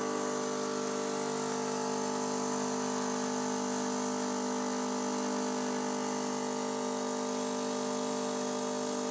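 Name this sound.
espresso machine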